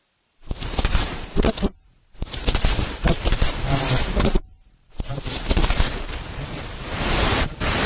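Loud crackling static with many sharp clicks, cutting out to dead silence for a moment twice before it settles into a steady hiss.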